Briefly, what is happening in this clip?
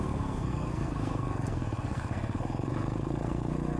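Suzuki GR150's single-cylinder four-stroke engine running steadily under load while the motorcycle rides through loose sand.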